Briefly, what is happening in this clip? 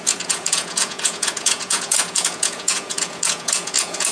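Rapid, irregular small metal clicks and ticks as small metal pieces are turned and screwed in by hand on a ravioli machine's attachment plate.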